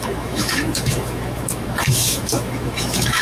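Scissors snipping off the ends of a ribbon on a card: a few faint snips and clicks, followed near the end by light rustling of cardstock being handled.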